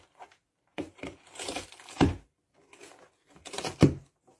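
Cardboard box rustling and crinkling in short, irregular bursts as a cat shifts about inside it, with a dull thump a little past the middle and another near the end.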